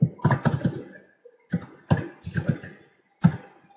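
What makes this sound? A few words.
keyboard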